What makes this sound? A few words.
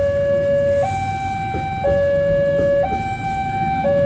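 level crossing alarm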